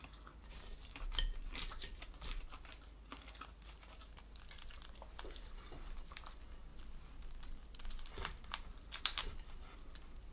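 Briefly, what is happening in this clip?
Boiled prawns being shelled by hand, the thin shells crackling and snapping in irregular bursts, mixed with close-up chewing.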